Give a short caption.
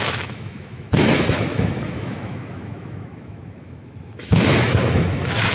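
Aerial firework shells bursting overhead.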